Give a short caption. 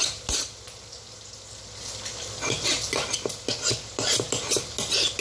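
A kitchen knife stirring inside a ceramic mug.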